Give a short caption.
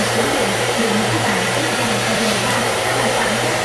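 Handheld hair dryer running steadily as it blows through long hair, an even rushing of air over a low, steady motor hum.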